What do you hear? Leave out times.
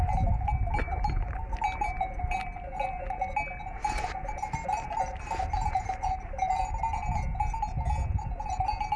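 Merinolandschaf sheep flock on pasture, with sheep calls over a steady wavering mid-pitched tone throughout.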